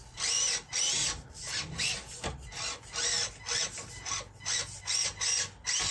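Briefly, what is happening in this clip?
Micro RC crawler's small electric motor and geared drivetrain whining in repeated short throttle bursts.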